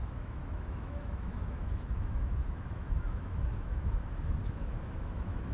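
Outdoor ambience: a continuous low rumble with a few faint, scattered bird chirps.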